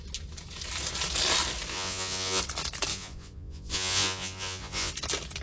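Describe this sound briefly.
Hands rustling and crinkling plastic wrapping and cloth in several separate bursts, with a few sharp clicks, as an amenity bag, towel and loungewear are taken out and handled.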